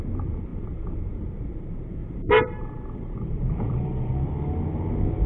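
A car horn gives one short toot about two and a half seconds in, over the steady low rumble of a car driving through town traffic.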